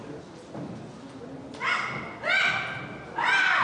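Martial-arts demonstrators' kiai shouts: three short, sharp yells in the second half, the last two loudest, with a thump of a body landing on the floor mat.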